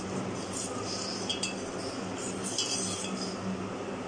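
Metal spoon stirring water and sugar in a stainless-steel bowl, faint and with a few light clinks against the steel, dissolving the sugar into the drink.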